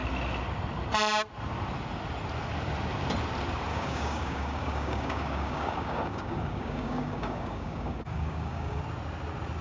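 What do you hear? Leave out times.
Heavy truck air horns blasting short toots over the steady low rumble of diesel trucks driving past.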